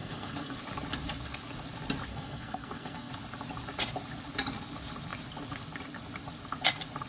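Battered sweet-potato slices deep-frying in hot oil, a steady bubbling sizzle, the slices turned yellow and nearly done. Several sharp clicks of metal tongs against the glass pot and the fried pieces as they are lifted out, the loudest about six and a half seconds in and again just before the end.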